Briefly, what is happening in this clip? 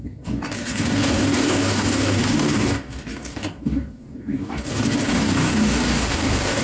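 ZOJE sewing machine stitching cotton fabric in three runs, stopping briefly between them as the pillowcase border is sewn.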